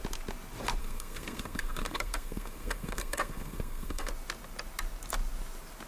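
Irregular clicking and tapping of a laptop keyboard being typed on, heard over a steady low electrical hum.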